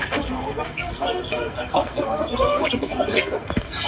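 Flock of chickens clucking and calling, many short calls overlapping, some of them quick high notes that fall in pitch.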